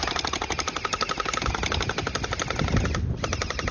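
Electric splat gun (gel ball blaster) firing on full auto: a fast, even rattle of shots with a steady whine under it. It stops for a moment about three seconds in, then fires again.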